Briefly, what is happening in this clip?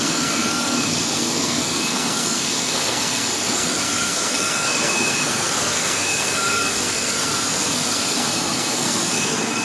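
Industrial heavy-component washing machine running.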